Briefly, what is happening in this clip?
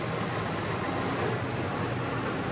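Diesel engines of big farm tractors running as they drive past one after another, a JCB Fastrac first and later a John Deere and a New Holland.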